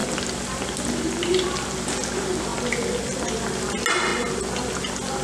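Gram-flour (besan) pakoras deep-frying in hot oil in a kadai: a steady sizzle with small pops and crackles. A single sharp metallic clink rings out about three and a half seconds in.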